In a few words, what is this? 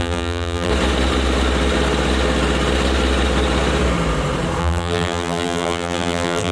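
forklift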